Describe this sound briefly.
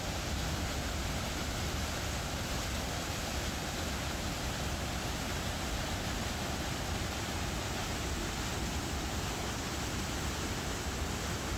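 A creek in flood, muddy water pouring through a weir's sluice gate and churning down the channel: a loud, steady rush of water.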